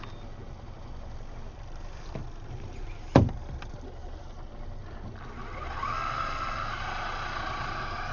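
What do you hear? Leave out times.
Electric deep-drop fishing reel free-spooling, its spool spinning as the weighted rig sinks toward the bottom.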